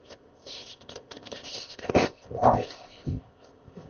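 Paper pages of a large picture book being handled and turned: a series of faint rustles and scrapes with a few sharp clicks.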